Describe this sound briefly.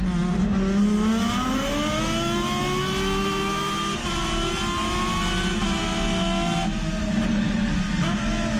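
Race car engine heard from inside the cockpit, running loud and revving up and down.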